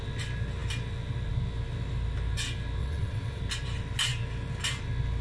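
Scattered light clicks and taps, about five in all, as a metal spoon knocks against a steel plate and pieces of fresh ginger drop into a mortar. A steady low hum runs underneath.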